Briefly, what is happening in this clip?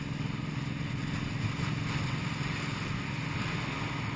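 Cruiser motorcycle engine running at a steady pace on the move.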